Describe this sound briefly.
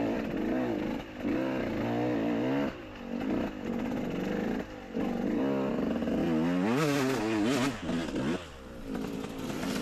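Enduro motorcycle engines revving up and down again and again.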